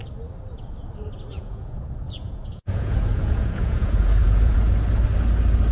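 Small birds chirping a few times over quiet background. About two and a half seconds in, the sound cuts to a steady low rumble with hiss that grows a little louder a second later.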